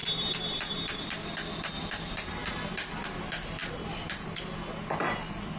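A spanner tapping the metal housing of a Scorpio's AC blower motor to free its end plate: a quick run of sharp metallic taps, about four a second, then one heavier knock near the end.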